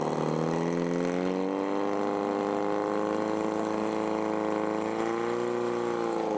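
Portable fire pump's engine running hard at high revs, pushing water through the attack hoses. Its pitch stays steady, rises slightly about one and a half seconds in, and drops near the end.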